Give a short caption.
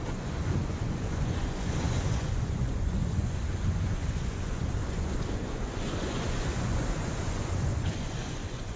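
Sea surf washing and breaking over rocks, swelling and easing a few times, with strong wind buffeting the microphone.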